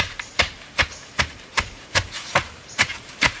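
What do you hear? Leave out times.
A wooden stick tamping loose soil around the base of a bamboo post, packing the earth to set the post.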